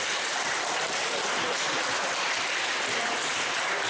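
An audience of pupils applauding, with dense, steady clapping.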